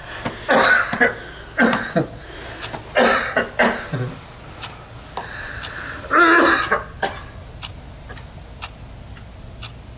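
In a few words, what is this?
cough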